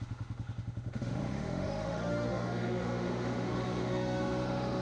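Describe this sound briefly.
Polaris Sportsman ATV engine revved up and down again and again while the quad is stuck in snow.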